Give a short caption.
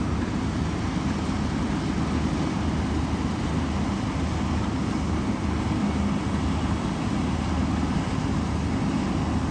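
New Holland CX8.90 combine harvester running steadily while harvesting wheat: its engine and threshing machinery make a continuous, even mechanical noise with a low hum underneath.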